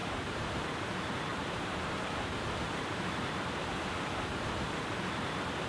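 Steady rush of water cascading down the stone walls of a large wall fountain.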